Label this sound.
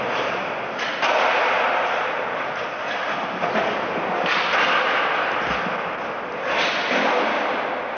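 skateboard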